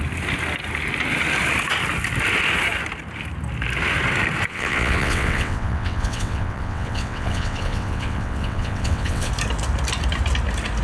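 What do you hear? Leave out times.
Large wooden cable spools being tipped, rolled and set down on gravel: gravel crunching under the wooden rims, with knocks and scrapes of wood.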